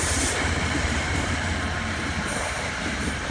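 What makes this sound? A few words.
passenger train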